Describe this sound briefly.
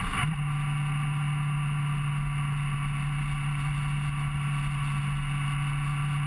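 Suzuki GSR600 inline-four motorcycle engine running under way, its revs rising and falling gently with a steady rush of wind.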